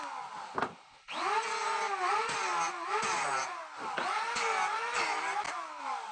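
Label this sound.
power tools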